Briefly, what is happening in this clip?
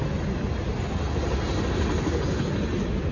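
Freight train's autorack and tank cars rolling past at trackside.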